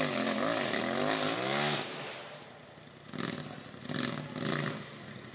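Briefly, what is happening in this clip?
Racing UTV engine revving hard on a rock course, its pitch swinging up and down over and over as the throttle is worked.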